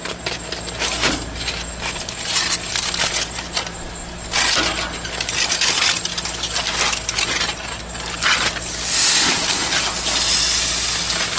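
Metal grill tongs clinking and scraping on the grate amid crinkling aluminium foil as a rack of ribs is lifted out of its foil pack. From about nine seconds in, a steady hiss of juices sizzling on the hot grill joins in.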